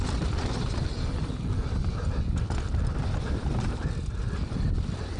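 Mountain bike rolling down a dirt downhill trail: steady wind rumble on the rider's microphone and tyre noise, with the bike rattling and knocking sharply over bumps a few times.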